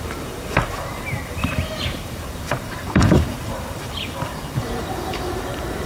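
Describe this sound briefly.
A few soft knocks from handling the dough and wooden board.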